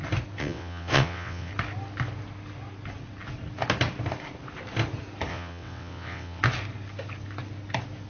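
Hands mixing and squeezing moistened fine bulgur with pepper and tomato paste in a plastic bowl, making irregular soft rustles and clicks. A low steady hum runs underneath.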